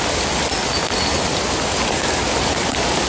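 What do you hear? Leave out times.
Light rain.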